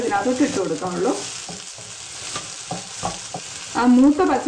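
Sliced shallots and green chillies sizzling in oil in a nonstick pan while a wooden spatula stirs them, scraping and knocking against the pan. Squeaky, pitched scraping comes at the start and again near the end.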